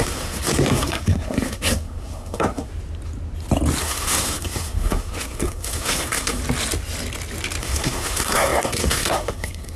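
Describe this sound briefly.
Clear plastic bags crinkling and rustling as plastic-wrapped electric fan parts are handled in a cardboard box, with scattered sharp knocks and clicks.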